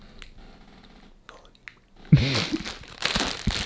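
Plastic bread packet crinkling and rustling as it is handled and opened, loudest in the last second or so.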